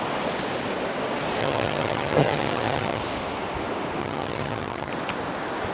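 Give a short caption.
Steady wash of sea surf, with some wind.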